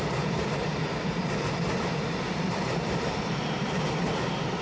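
Taiwan Railway EMU900-series electric multiple unit (set EMU950) pulling out along an underground station platform: a steady, loud rumble of wheels and running gear, echoing in the station.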